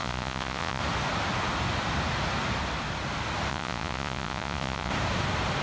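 Ocean surf on a sandy beach: a steady, unbroken wash of noise with a strong low rumble, no single wave breaking out above the rest.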